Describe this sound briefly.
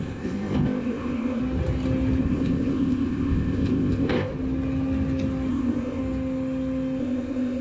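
Mack LR garbage truck engine idling while refuse is tipped into the rear hopper with knocks and clatter.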